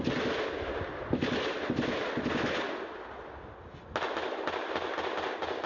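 Sustained automatic gunfire: rapid shots running together in long bursts. It eases off past the middle and comes back sharply about three and a half seconds in.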